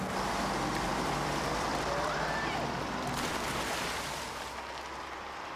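Diesel bus engine running as the bus pulls away through deep standing water, its tyres spraying and hissing through the flood; the sound fades over the last couple of seconds as the bus drives off.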